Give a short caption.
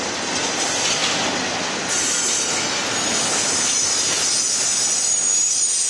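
Double-stack intermodal container train rolling past at close range: steel wheels clattering steadily over the rails, with a high-pitched wheel squeal that comes and goes.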